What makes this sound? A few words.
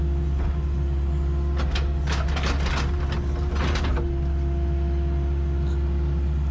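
excavator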